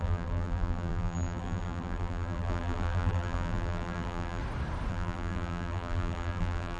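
Steady road traffic noise from a busy multi-lane street: a continuous low rumble of many cars' engines and tyres.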